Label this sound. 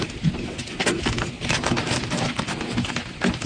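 gym chalk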